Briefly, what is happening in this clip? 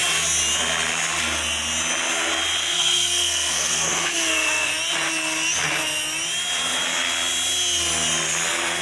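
Electric RC helicopter (Compass Atom 500 on a 6S pack) in flight.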